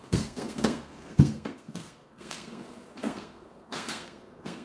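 Footsteps on a hardwood floor, a thud about every half second, the one about a second and a half in the loudest.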